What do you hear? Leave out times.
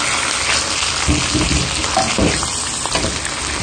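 Pork belly slices sizzling steadily in hot fat in a nonstick frying pan over a low gas flame. A few sharp ticks and pops sound as the slices are turned.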